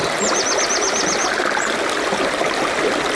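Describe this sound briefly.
Songbirds chirping and trilling in short phrases over the steady rush of a stream.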